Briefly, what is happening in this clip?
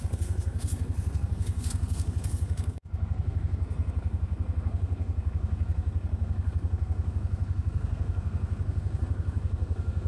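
Small motor vehicle's engine running with a steady low rumble, with crackling clicks over the first two-thirds.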